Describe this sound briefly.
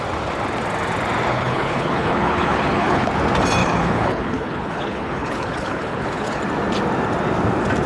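Munich low-floor electric trams, including a Type R2.2, running past and pulling in on street track, with the whine of their electric drives and wheel noise on the rails, over city road traffic.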